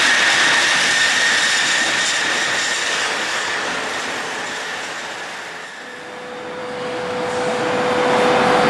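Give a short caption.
SU42 diesel locomotive running light along the tracks.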